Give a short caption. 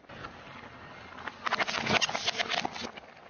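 Hard plastic items cracking and crunching under a car tyre on asphalt: two bursts of rapid crackling.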